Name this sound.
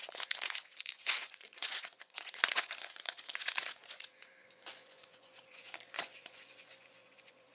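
foil wrapper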